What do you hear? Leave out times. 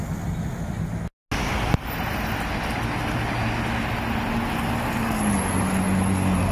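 Ferrari F12 Berlinetta's V12 running at low revs as it pulls away, a steady low engine note over street traffic.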